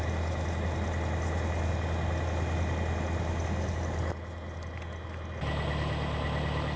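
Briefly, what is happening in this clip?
Piper PA-28's piston engine and propeller running as the aircraft taxis, heard inside the cabin as a steady hum.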